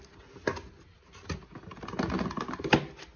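Packaging being handled in a cardboard box: a plastic-wrapped box is rustled and knocked against cardboard and other boxes, giving a few sharp knocks, the sharpest about three seconds in.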